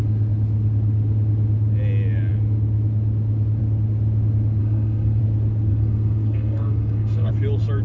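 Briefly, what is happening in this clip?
Steady low engine and road drone inside the cab of a 2001 Dodge pickup cruising down the road, holding even throughout, with faint talking coming and going over it.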